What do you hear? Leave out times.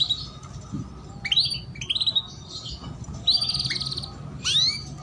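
Canaries calling: repeated short sweeping 'cuit' chirps, with long rapid trills in two long stretches.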